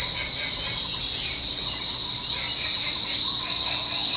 綠屋民宿, 埔里鎮桃米里 - In the morning
In the morning, Bird calls, Crowing sounds, Cicadas cry, Frog calls
Zoom H2n MS+XY
Puli Township, Nantou County, Taiwan, 12 June